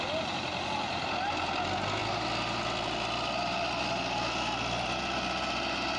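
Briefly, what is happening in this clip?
Diesel tractor engines running while hauling a heavily loaded trolley.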